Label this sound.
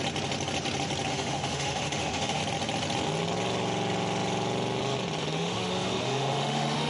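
race car engine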